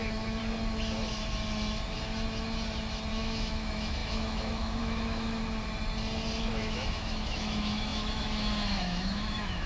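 Engine of a hydraulic rescue tool power unit (jaws of life) running at a steady high speed, its pitch wavering and dipping about nine seconds in as it takes load, with a hiss above it coming and going.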